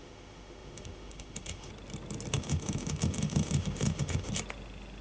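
A metal pick wiggled in a lock cylinder's keyway: quick, irregular metallic clicking and scraping, a few scattered clicks at first, then a dense run for about two seconds that stops suddenly.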